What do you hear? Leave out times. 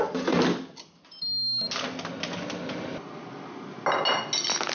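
Kitchen cooking sounds: a run of clicks and knocks as an air fryer drawer is handled.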